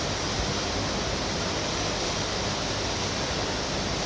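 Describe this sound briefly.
Steady rushing of water spilling from the outlets below Toyomi Dam: a constant even hiss with an unsteady low rumble underneath.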